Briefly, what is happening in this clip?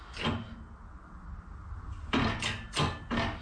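Hydraulic shop press pressing a boss into a steel brake-column tube: a run of sharp clicks and knocks over a low hum.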